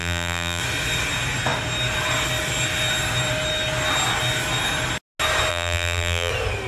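Corded vacuum cleaner running with a steady whine, then winding down with a falling pitch about six seconds in as it is unplugged at the wall.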